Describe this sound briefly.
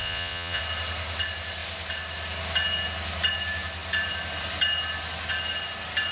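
Union Pacific freight train's lead diesel locomotives approaching and rolling slowly past, engines rumbling under a steadily ringing locomotive bell.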